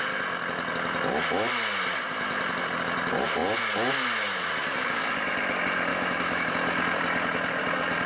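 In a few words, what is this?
chainsaw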